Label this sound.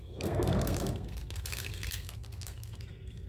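plastic packaging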